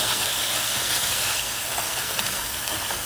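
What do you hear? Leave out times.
Chicken pieces sizzling steadily as they fry in very hot oil in a frying pan, stirred with a spoon.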